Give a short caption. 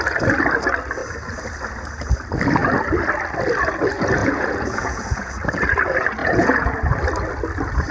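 Muffled, churning water noise picked up underwater through a camera housing, with irregular low knocks.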